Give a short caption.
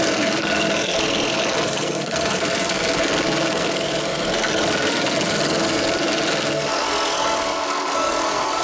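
Yutaka electric scroll saw running steadily, its reciprocating blade cutting a wooden board.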